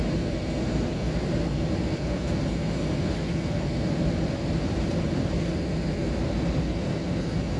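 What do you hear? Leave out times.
Steady cabin noise inside an airliner descending on approach: a constant rumble of engines and rushing air, with a faint high steady whine over it.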